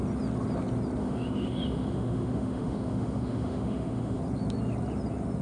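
Small birds chirping over and over in short high notes, over a steady low hum.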